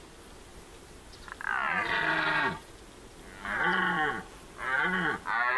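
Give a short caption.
Red deer rutting roars: five deep, drawn-out calls in a series.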